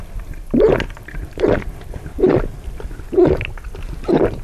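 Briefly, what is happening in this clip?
Close-up gulping of iced carbonated soda from a glass.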